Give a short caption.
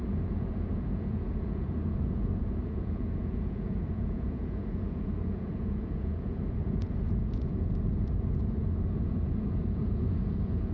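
A car driving along.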